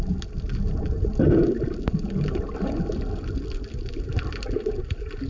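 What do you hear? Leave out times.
Underwater ambience heard through a submerged action camera: a steady muffled low rumble of moving water, with faint scattered clicks and bubbling from the divers' movements.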